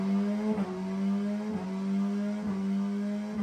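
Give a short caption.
BMW S1000RR's inline-four with a full Akrapovic race exhaust, held at high revs on a dyno.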